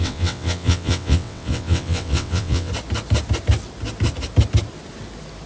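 A paintbrush brushing back and forth on fabric, about five faint scratchy strokes a second, stopping about four and a half seconds in.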